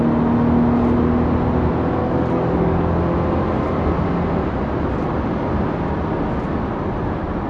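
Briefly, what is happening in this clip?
Cabin sound of a Mercedes-Benz C250 (W204) driving at speed.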